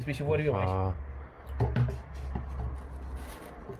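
A man's single drawn-out word, then one sharp knock of a wooden spoon against a glass jar as bee pollen is scooped out, followed by soft handling noise.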